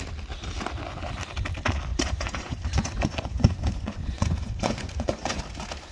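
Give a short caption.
Footsteps crunching on coarse grit over bare granite at a walking pace.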